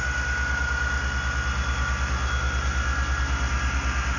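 Class 158 diesel multiple unit's underfloor diesel engine running under power as the train pulls away slowly, a rapid low throb with a thin whine above it that sags slightly in pitch.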